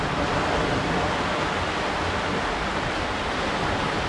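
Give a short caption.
Lake Superior waves washing onto a rocky shoreline.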